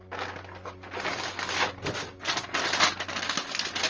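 Tissue paper crinkling and rustling as hands unwrap it, a dense crackle of many rapid small crackles that starts about a third of a second in and keeps on without a break.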